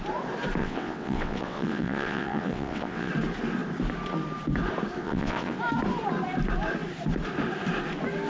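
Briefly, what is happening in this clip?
Footsteps knocking on raised boardwalk decking, step after step at a walking pace, with faint voices of other people in the background.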